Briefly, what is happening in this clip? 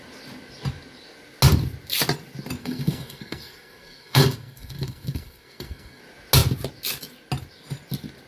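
Blade chopping into a coconut.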